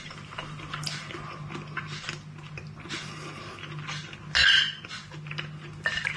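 A man chewing and eating tender barbecue spare ribs close to the microphone: soft, irregular wet mouth clicks and smacks, with one louder, sharper sound about four seconds in.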